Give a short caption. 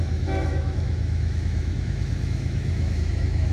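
Freight train approaching and passing.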